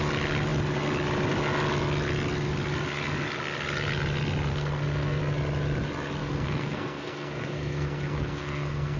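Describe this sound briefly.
Bell 47 helicopter lifting off and flying away: its piston engine and two-blade main rotor run steadily.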